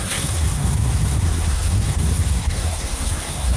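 Wind buffeting the microphone outdoors: an uneven, gusting low rumble with a steady high hiss.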